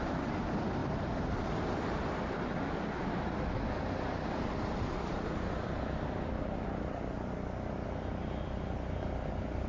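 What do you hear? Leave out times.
A motorboat's engine running steadily at a constant pitch, under a continuous rush of wind and water noise.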